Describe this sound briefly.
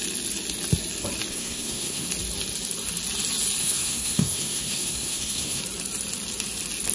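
Hot dogs frying on a flat griddle, a steady sizzle of fat bubbling around them, with a few faint clicks as they are rolled over.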